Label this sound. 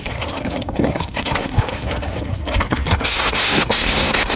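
spray can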